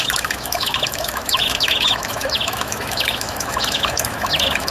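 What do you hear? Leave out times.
Water trickling down the steps of a small rock garden water feature.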